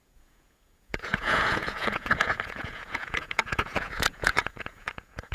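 Close handling noise on the camera: fingers rubbing and scraping against it right at the microphone, starting suddenly about a second in, with a rapid run of sharp clicks and crackles.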